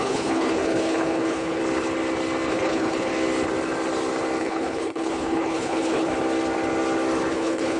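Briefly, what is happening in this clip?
Fishing boat's engine running steadily at speed, a loud, even drone over the rush of water along the hull.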